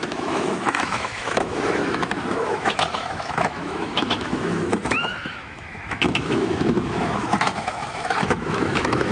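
Skateboard wheels rolling on a concrete skatepark surface with a steady rumble, broken by frequent sharp clacks and knocks. A brief rising squeak comes about four and a half seconds in.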